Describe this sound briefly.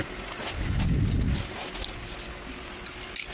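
Corrugated cardboard being cut with a snap-off utility knife and handled, with cut pieces pressed out by hand.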